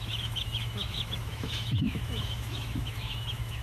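Three-day-old ducklings peeping: a steady stream of short, high cheeps, many overlapping. A brief low sound about halfway through is the loudest moment.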